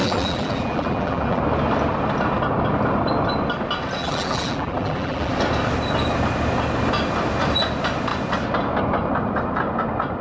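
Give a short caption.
Liebherr R974 C crawler excavator's diesel engine and hydraulics running under load as the upper structure swings round.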